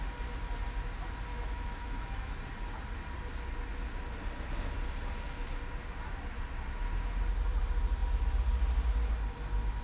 cologne, neue langgasse, teeladen, lüftung
lüftung eines teeladens an der strassenseite
soundmap nrw: social ambiences/ listen to the people - in & outdoor nearfield recordings